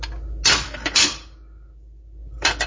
Sound effects > Objects / House appliances
CERMHndl-Samsung Galaxy Smartphone, CU Stack of Plates, Pick Up, Put Down Nicholas Judy TDC
A stack of plates picking up and putting down.
ceramic, foley, Phone-recording, pick-up, plates, put-down, stack